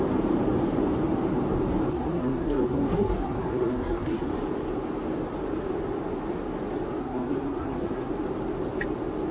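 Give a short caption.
Steady road and tyre noise inside an electric car's cabin, easing a little as the car slows.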